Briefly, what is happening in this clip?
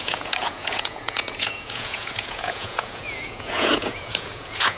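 Crickets chirring in a steady high, unbroken tone.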